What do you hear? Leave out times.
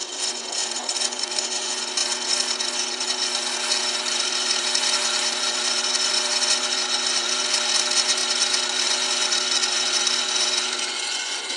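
Drill press running, a small twist bit cutting a pilot hole through a steel plate: a steady motor hum with the bit grinding in the metal.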